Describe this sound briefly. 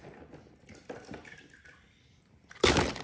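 Water splashing and sloshing as toys are moved about in it, with scattered knocks and clicks.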